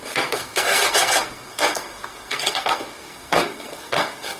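Aluminium bottom cover of a MacBook Pro being laid onto the unibody case and pressed into place: a series of sharp clicks and light metallic taps, busiest in the first second and a half, then single sharp clicks about two, three and a half and four seconds in.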